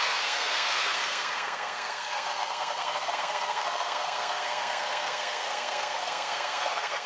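Lionel O gauge Santa Fe F3 diesel set running on the track: a steady motor and wheel noise, joined about two seconds in by a buzzy, fluttering tone. All of it cuts off abruptly near the end as the train comes to a stop.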